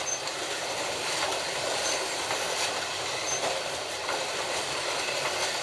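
Slot.it GT40 slot cars running on a multi-lane track: a faint, steady whir of small electric motors with light clicking from the cars on the rails. A few short high beeps come in between.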